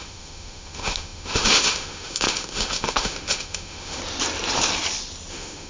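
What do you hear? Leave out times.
Nylon cat tunnel rustling and crinkling in scattered bursts as a cat moves and paws inside it.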